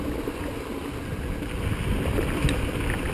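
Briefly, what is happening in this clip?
Mountain bike rolling over sandstone slickrock: a steady low rumble of tyres and wind on the microphone, with a few sharp clicks and rattles from the bike.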